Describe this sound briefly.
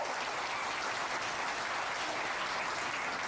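Wedding guests applauding, a steady mass of hand clapping.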